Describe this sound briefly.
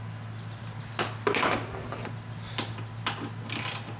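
Hand tools working on car engine-bay parts: irregular metallic clicks, clinks and short scrapes from a ratchet and fasteners being handled.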